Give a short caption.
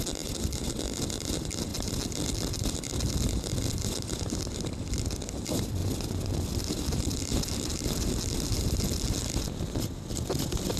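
Bicycle rattling over the road as heard through a handlebar-mounted camera, with a steady hiss of wind and tyre noise and many small knocks.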